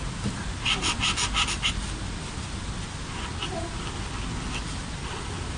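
Soft brush tip of an Ecoline watercolour brush pen stroking on watercolour paper: a faint, quick run of about seven short scratchy strokes about half a second in, then only occasional faint scratches.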